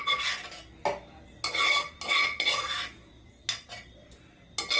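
Metal spoon scraping the inside of an aluminium cooking pot in repeated short strokes, the pot ringing briefly with each, as the last of the boiled Irish moss is scraped out.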